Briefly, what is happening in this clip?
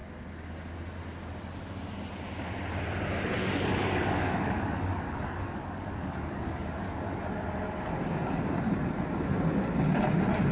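Articulated tram passing close on street track.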